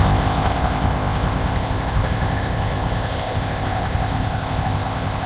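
A Cummins X15 inline-six diesel in a Kenworth W990 idling steadily.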